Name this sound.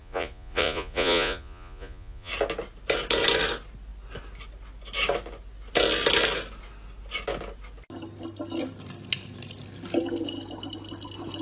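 water tap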